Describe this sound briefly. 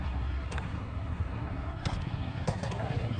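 BMX bike tyres rolling on concrete, with a few sharp knocks from the bike, under a steady low rumble of wind on the microphone.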